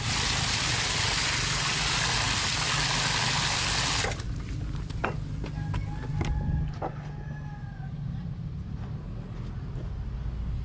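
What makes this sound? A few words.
rooster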